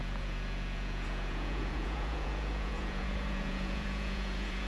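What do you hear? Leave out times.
A steady mechanical hum over a low rumble, constant in level throughout.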